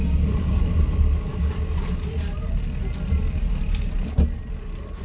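Low, uneven rumble of wind and road noise on a bicycle-mounted camera's microphone as the bike rolls along, easing off slightly toward the end, with a single knock about four seconds in.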